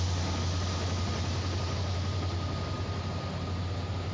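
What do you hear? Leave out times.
Norfolk Southern freight train's diesel locomotives passing close at low speed.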